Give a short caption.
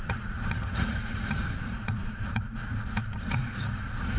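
KTM enduro dirt bike's engine running steadily under way over rough ground, with frequent short clicks and knocks throughout.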